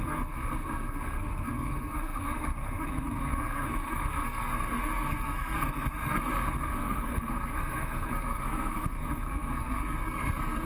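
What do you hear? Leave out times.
Steady rush of wind and road noise buffeting a GoPro's microphone on a road bike descending at speed.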